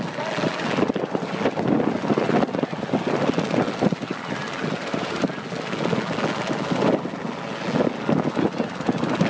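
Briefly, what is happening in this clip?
Light two-bladed helicopter hovering low, a steady fast rotor chop over the engine noise.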